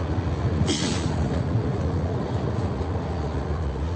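Tram in motion heard from inside the passenger cabin: a steady low rumble, with a short hiss about a second in.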